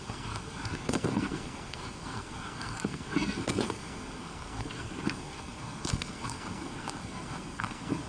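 Knife working a piece of birch wood by hand: scraping with a few sharp clicks and cracks, the loudest about half a second in and just under three and a half seconds in.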